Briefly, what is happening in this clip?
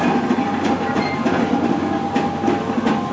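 C11 tank steam locomotive and brake van rolling slowly over the rails, with steady mechanical running noise and scattered clanks.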